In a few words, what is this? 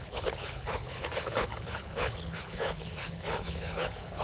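dog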